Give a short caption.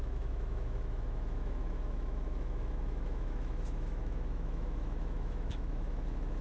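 The truck's Mack AMI 335 diesel engine idling steadily, heard from inside the cab, with a deep even drone and no revving.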